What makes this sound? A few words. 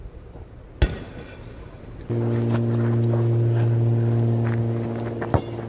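football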